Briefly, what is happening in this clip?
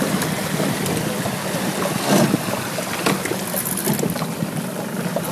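Inflatable coach boat moving slowly on open water: water sloshing and slapping against the hull under a faint low engine hum, with wind on the microphone. A few sharp slaps stand out.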